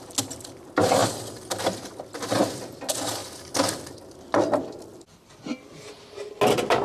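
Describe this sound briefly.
Hands mixing and squeezing pieces of raw meat with sliced onions in a metal bowl: wet squelching in bursts.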